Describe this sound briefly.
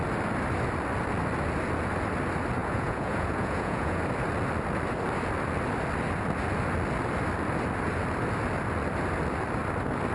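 Steady, loud rushing noise of a radio-controlled model aeroplane in flight, heard from a camera riding on it: airflow over the microphone mixed with the drone of its motor and propeller.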